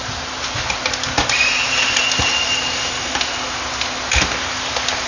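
Light clicks and a couple of sharper knocks from handling a camcorder and its casing while it is taken apart. Under them there is a steady low hum, and a faint steady high whine comes in about one and a half seconds in.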